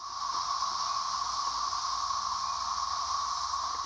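Dense chorus of periodical cicadas: an awful, steady drone held on one pitch, with a higher hiss above it, fading in at the very start.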